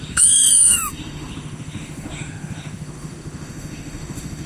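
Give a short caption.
Birds chirping.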